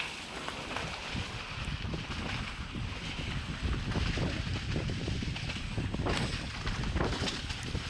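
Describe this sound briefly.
Wind buffeting an action camera's microphone on a mountain bike descending a dirt trail, with the low rumble of the ride and scattered sharp knocks as the bike goes over the rough ground.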